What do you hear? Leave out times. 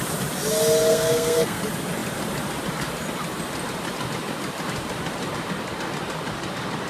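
Miniature LNER A4 Pacific steam locomotive passing close by with its train of open carriages.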